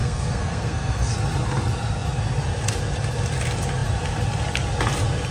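Steady low rumble of a running air handler's blower, with a few light clicks and a louder metallic clatter near the end as the hinged metal return-air grille is swung open.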